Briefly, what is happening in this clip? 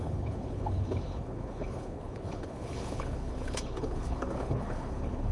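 Inside a lorry cab.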